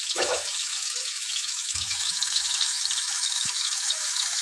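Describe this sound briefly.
Gobi pakoras (batter-coated cauliflower florets) deep-frying in hot oil in a kadai.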